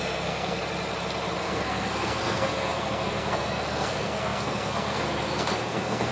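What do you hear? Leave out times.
Small Komatsu crawler bulldozer's diesel engine running steadily while working dirt, its note dipping briefly a few times.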